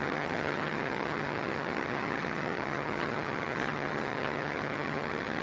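Steady rushing of a mountain creek, with a few faint clicks of footsteps on a stony path.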